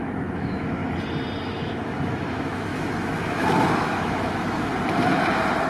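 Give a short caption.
EMD GP30M rebuild diesel locomotive running as it moves slowly through the plant, its engine note rising and settling.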